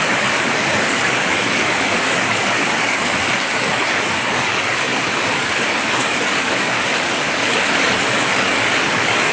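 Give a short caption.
Heavy rain pouring and floodwater rushing along a flooded street: a steady, even rush of water.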